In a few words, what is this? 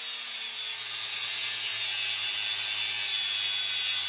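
angle grinder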